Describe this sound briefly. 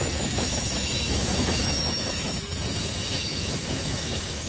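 Freight train of boxcars and tank cars rolling past: a steady rumble of wheels on rail, with high-pitched wheel squeal coming and going and a clacking of wheels over the rails.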